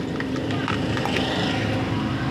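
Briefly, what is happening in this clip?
Several sharp clicks as a CRT television's power plug is pushed into a power strip and the set is handled, over a steady low hum.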